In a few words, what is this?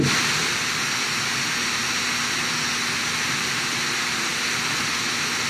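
thump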